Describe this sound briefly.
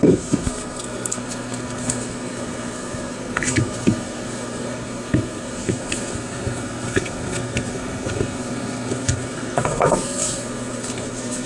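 Scattered sharp clicks, taps and light scrapes of small plastic parts being handled: a handheld multimeter's circuit board and yellow plastic case being fitted together and a 9-volt battery snap clipped on and seated. A steady low hum runs underneath.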